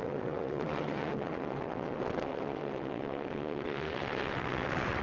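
Steady droning rumble of piston bomber engines, a loud even noise with a low hum running through it.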